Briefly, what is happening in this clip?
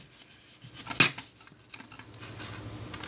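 A roll of glitter craft tape being handled and pulled out on a counter.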